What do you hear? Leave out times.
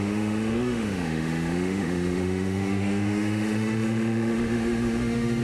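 BMW S 1000 RR's inline-four engine revving under way.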